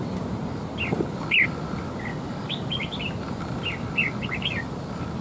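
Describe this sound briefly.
Red-whiskered bulbuls calling: short, sharp chirps and quick call phrases at irregular intervals, some in runs of two or three. This is a wild bulbul and a caged decoy sparring, the wild bird already worked up to fight.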